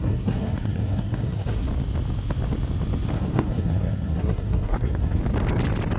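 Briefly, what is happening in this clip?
Steady wind noise buffeting the microphone of a motorcycle-mounted camera at road speed, with a deep rumble of road and engine beneath it.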